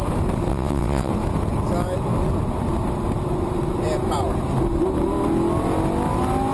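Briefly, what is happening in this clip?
Lamborghini V10 engine heard from inside the cabin at track speed, over steady road and wind noise.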